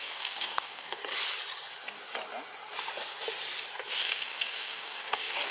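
Outdoor background: faint, indistinct voices under a steady high hiss, with scattered light clicks and rustles.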